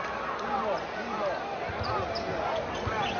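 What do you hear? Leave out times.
A basketball dribbled on a hardwood court during live play, with the arena crowd chattering around it.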